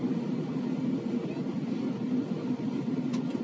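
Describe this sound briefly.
Steady cabin noise of an Airbus A320 in flight, heard from inside the cabin: an even, low rush of the twin turbofan engines and the airflow over the fuselage, with a faint steady hum.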